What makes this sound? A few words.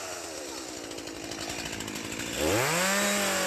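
chainsaw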